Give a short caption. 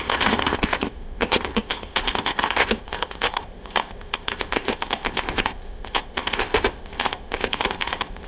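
Fast, continuous typing on a Gamakay TK68 mechanical keyboard with Gateron Red linear switches, XDA-profile PBT keycaps and unlubed stock plate-mount stabilizers. The key clacks come densely, with a few short pauses.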